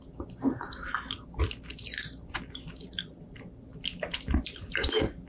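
A person chewing strawberry rare cheese tart close to the microphone: scattered wet mouth sounds and small clicks, with a louder burst of chewing near the end.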